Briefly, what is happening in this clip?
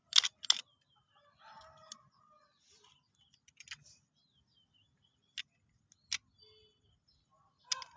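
A snap-off utility knife cutting and shaving a green mango stem.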